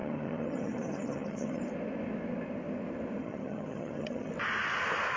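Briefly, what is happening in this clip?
Passenger train running past, a steady rumble of wheels on rails.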